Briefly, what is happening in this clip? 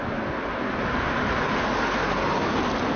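Coupled Tatra T4D tram cars running along street track towards the listener and passing close, their rumbling running noise growing steadily louder.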